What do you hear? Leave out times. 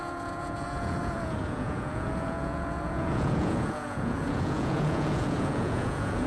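Multirotor drone's motors and propellers whining, several tones wavering up and down in pitch together as it manoeuvres, over a steady rushing noise.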